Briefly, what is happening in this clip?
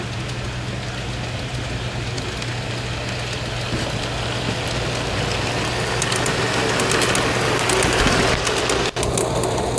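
G-scale model freight train rolling past, its wheels clicking over the rail joints over a steady low hum.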